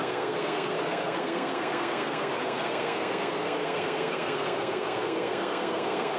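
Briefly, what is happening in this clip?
A field of winged sprint cars racing, their V8 engines running loud and continuous. Several engines overlap, their pitch wavering up and down as the cars lap the track.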